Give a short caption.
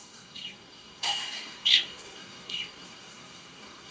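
Small caged pet parrots chirping in short, sharp, scattered calls.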